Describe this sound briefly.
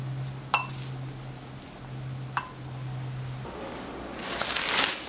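Wooden spoon stirring a moist tuna, corn and cheese filling in a glass bowl: soft mushy stirring with three clinks of the spoon against the glass, each leaving a short ring.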